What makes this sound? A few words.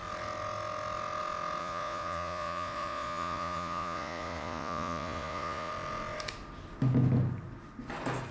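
hair clippers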